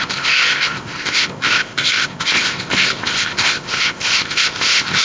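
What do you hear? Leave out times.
Rubber spatula scraping and mashing shortening against the side of a small plastic mixing bowl: a faint, rapid series of short, gritty rubbing strokes.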